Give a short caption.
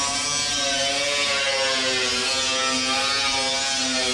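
Angle grinder grinding into the steel roof panel of a 1932 Ford coupe. The motor's whine dips and rises as the disc is pressed into the metal, over a steady grinding hiss.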